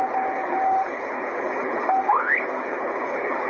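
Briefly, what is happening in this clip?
Icom communications receiver in CW mode being tuned across the bottom of the 20-metre (14 MHz) amateur band: steady band hiss with several Morse code signals heard as keyed beeping tones at different pitches. Their pitch slides up or down as the tuning dial passes over each one.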